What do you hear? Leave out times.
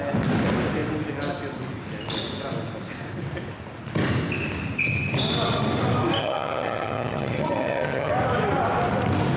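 Indoor futsal play: the ball being kicked and bouncing on a wooden court, with short high shoe squeaks and indistinct shouts from players, all echoing in a large hall.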